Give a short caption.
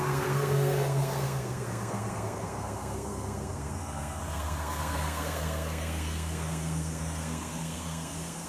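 Road traffic passing.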